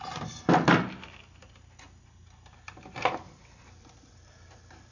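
Tape mechanism of a National RX-M50 radio-cassette player running on bench power: a steady low motor hum with scattered light ticks and clicks, a sharper click about three seconds in, and louder clatter in the first second. The repairer puts the mechanism's trouble down to a loose belt.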